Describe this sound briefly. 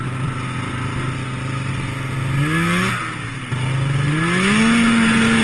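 1996 Yamaha V-Max 600 snowmobile's two-stroke engine revving up and easing off again and again as the sled runs over snow.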